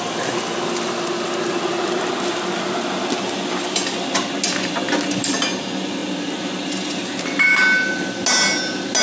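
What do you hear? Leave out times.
Blacksmith's hammer striking hot iron on an anvil.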